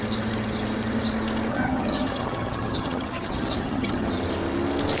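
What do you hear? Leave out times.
Water running in a stream.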